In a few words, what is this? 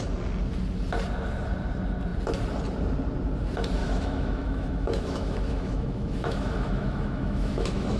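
footsteps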